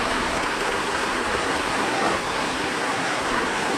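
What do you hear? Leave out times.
Shallow stream rushing over a small rocky cascade: a steady, even rush of water.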